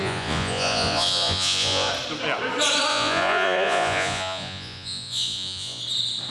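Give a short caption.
A basketball bouncing on a hardwood gym floor, with players' shouts and chatter during play in a large gym hall.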